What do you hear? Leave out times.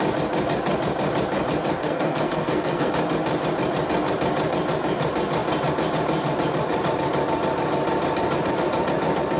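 CNY E960 portable embroidery machine stitching out a design.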